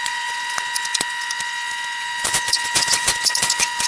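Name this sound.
chair parts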